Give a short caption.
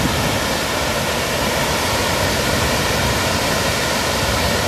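Steady rush of water pouring over a river weir, with wind gusting on the microphone.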